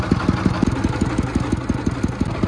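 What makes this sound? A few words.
diesel engine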